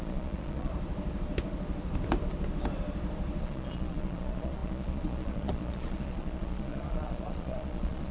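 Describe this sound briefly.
A sheet of glass being handled on a workbench: a few knocks and clinks.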